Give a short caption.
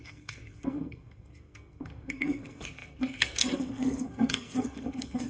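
Handling noise of a wall dimmer switch and its wiring.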